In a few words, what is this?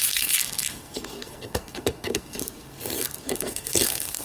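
tape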